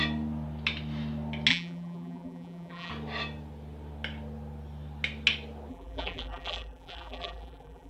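A spoon scraping and clicking against a pan and the rim of a glass jar as thick pepper paste is spooned into the jar, in scattered short scrapes and taps. A steady low hum underneath fades away.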